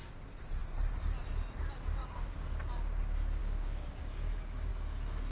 旗津區振興里, Kaohsiung City - In the small square
In the small square, Tourist, Hot weather, Birds